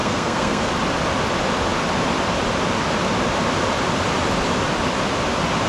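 Steady rushing of a clear mountain river flowing over rocks, with a brief low thump right at the start.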